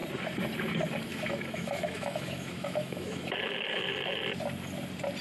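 Animal calls: short chirps repeating a few times a second, joined a little past the middle by a louder, pitched call that lasts about a second and stops abruptly.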